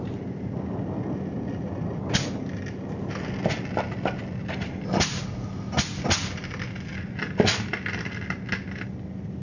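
Steam iron worked against window glass: about five sharp clicks and short puffs, with smaller ticks between them and a thin hiss in the middle stretch, over a steady low hum.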